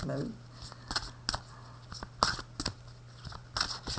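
A deck of oracle cards being shuffled and handled by hand: about six sharp card snaps, spaced irregularly, over a faint low hum.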